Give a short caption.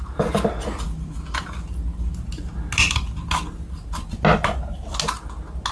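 Plastic case of a smart plug cracking and clicking as its glued seam is pried apart.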